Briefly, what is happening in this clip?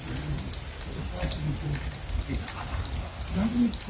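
Telescopic antenna pole being pushed up by hand, its sections clicking and knocking as they slide out. There are a few sharp clicks.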